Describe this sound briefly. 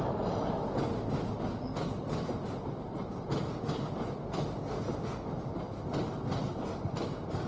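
A heavy freight train of loaded stone wagons rolling past, wheels clicking steadily over rail joints.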